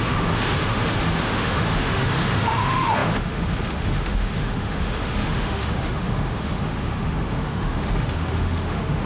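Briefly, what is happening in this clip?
Strong storm wind buffeting the microphone as a loud, steady low rumble, mixed with rain and a vehicle's engine and road noise.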